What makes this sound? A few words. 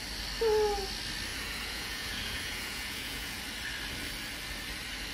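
child moaning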